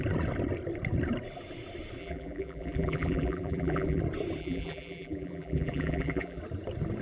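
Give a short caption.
Scuba diver's regulator breathing heard underwater.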